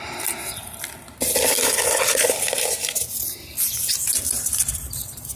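Crinkly rustling for a second or two, then a few sharp clicks near the end.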